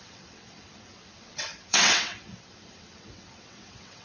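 A faint click, then a single sharp knock about two seconds in that dies away over half a second, in an otherwise quiet room.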